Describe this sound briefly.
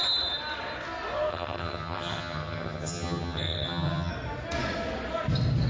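Basketball game in a gym: the ball bouncing on the hardwood court amid the shouts and talk of players and spectators, all echoing in the hall.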